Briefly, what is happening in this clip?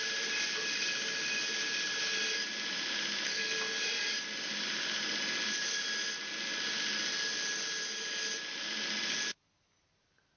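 Hydraulic forging press running with a steady hum while it squeezes red-hot steel between its dies.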